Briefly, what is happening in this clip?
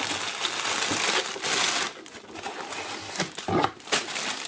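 Clear plastic garment bag crinkling and rustling in surges as a bagged jacket is lifted out of a cardboard shipping box and handled, with a few brief knocks.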